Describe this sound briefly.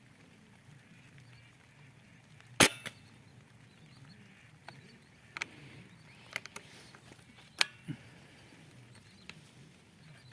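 Raindrops tapping irregularly on the phone and rifle scope: a dozen or so sharp taps.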